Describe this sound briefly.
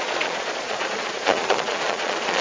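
Steady rain falling on a car's roof and windshield, heard from inside the cabin, swelling and easing in waves.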